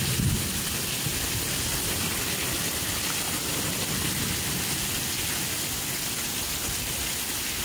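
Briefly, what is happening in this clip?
Heavy rain pouring down in a thunderstorm downpour: a steady, dense hiss of rain on grass and pavement.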